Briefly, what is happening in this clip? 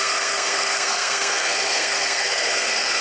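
GHD Duet Style hot-air straightener running, its fan blowing a steady rush of air with a thin, steady high whine, as it dries and straightens a section of hair at the same time.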